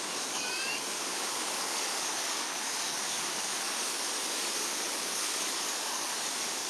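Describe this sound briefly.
Ocean surf breaking and washing in the shallows, a loud, steady rushing roar.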